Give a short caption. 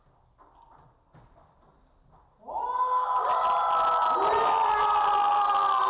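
Kendo sparring: loud, drawn-out kiai shouts from the fencers, mixed with sharp cracks of bamboo shinai striking armour and thuds of stamping footwork on the wooden floor.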